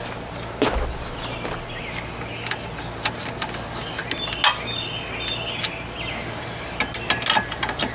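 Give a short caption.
Hand ratchet with a 13 mm socket clicking in quick runs as it loosens the bolt on the AC line fitting at the condenser.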